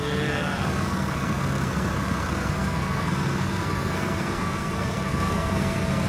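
Heavy engine idling steadily: a constant low rumble with a faint even hum above it.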